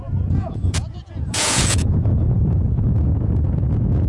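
Wind buffeting the camera microphone with a steady low rumble, with distant shouts from players early on. About one and a half seconds in there is a sudden loud burst of noise lasting half a second, just after a sharp snap.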